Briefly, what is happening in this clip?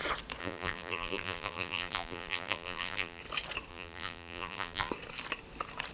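Close-miked chewing of grilled mackerel and white rice.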